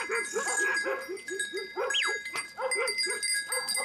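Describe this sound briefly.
A flock of sheep on the move along a road: many hooves tapping on the surface and bells ringing.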